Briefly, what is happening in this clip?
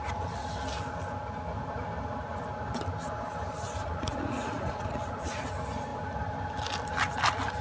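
Paper and card rustling and scraping as a K-pop album's photobook pages are flipped and cards and the postcard are handled, over a faint steady hum.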